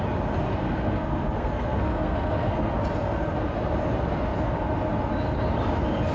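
JNR EF64 electric locomotive running light slowly through a depot yard toward the listener, a steady hum over low running noise.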